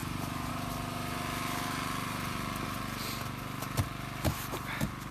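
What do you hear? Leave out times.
A steady, low, engine-like drone holding one pitch.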